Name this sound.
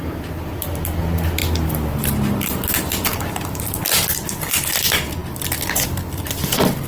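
washi tape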